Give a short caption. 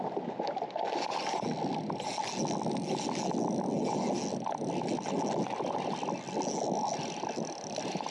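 Water lapping and slapping against a bass boat's hull, with wind on the microphone.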